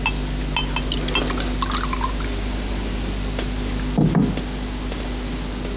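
Light glass clinks as a water glass and glass carafe are handled, with a little water poured. About four seconds in come two dull knocks in quick succession, loud against the rest.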